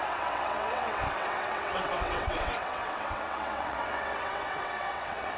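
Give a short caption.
Cricket stadium ambience: a steady murmur from the crowd at the ground, with a few faint distant voices and a few dull thumps.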